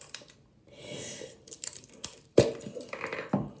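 Plastic slime tub being handled and opened: scattered clicks and crinkling, a short tearing sound about a second in, and two knocks in the second half.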